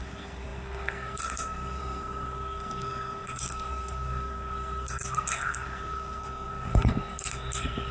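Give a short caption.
Male Australian king parrot cracking sunflower seeds in its beak: irregular clusters of sharp clicks and crunches as the husks split.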